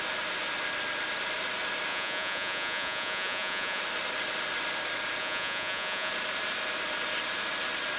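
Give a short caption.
1998 Ford Taurus 3.0 L 24-valve V6 idling steadily, with a steady buzz over the engine sound. The owner hears this buzz only while the engine is cold and cannot tell where it comes from.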